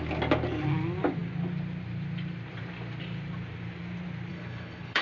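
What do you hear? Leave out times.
A steel wok being shifted on a gas stove.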